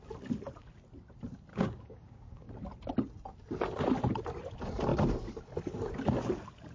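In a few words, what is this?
boat hull waves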